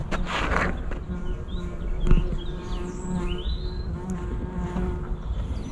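A bee buzzing close to the microphone, a steady hum from about a second in until shortly before the end.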